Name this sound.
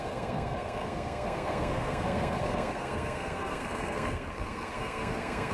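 moped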